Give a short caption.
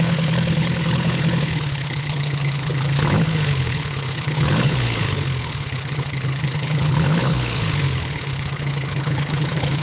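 1928 Henderson Deluxe motorcycle's air-cooled inline four-cylinder engine idling steadily.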